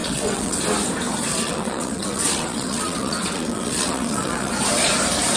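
Kitchen tap running steadily into the sink.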